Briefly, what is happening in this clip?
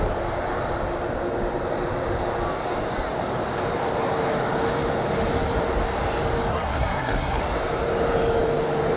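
Boeing 737-800 jet engines running at low power during pushback.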